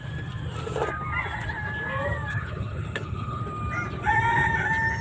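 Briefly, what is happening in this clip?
A rooster crowing.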